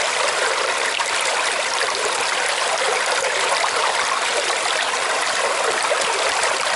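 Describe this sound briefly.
Forest stream running steadily: an even rush of flowing water with light trickling, unchanged throughout.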